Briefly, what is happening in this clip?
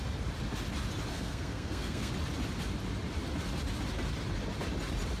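Freight train cars rolling past close by: a steady low rumble of steel wheels on the rails.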